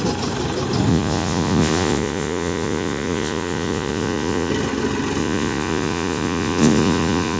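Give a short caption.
Diesel engine of a Massey Ferguson tractor running a tractor-mounted Satnam 650 mini combine harvester.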